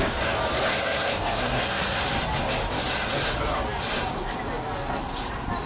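Capri funicular car running along its track: a loud, steady rushing noise of the moving car, swelling slightly in the middle.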